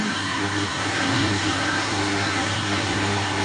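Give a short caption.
Hand-held hair dryer running steadily, a continuous whir with a high whine, blowing a dog's fur dry.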